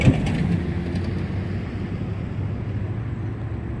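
Road vehicles crossing a railroad grade crossing: a few knocks at the start as tyres roll over the rails, then steady engine and road noise that dies down.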